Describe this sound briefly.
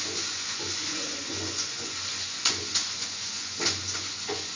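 Chopped onions sizzling as they fry in hot oil in a nonstick frying pan, stirred with a silicone spatula that scrapes and clicks against the pan now and then.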